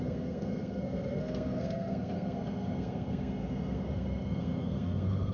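HK100 diesel railcar pulling away from a station, heard from inside the car: a steady engine rumble with a whine that rises slowly in pitch as the train gathers speed, the low engine note growing stronger near the end.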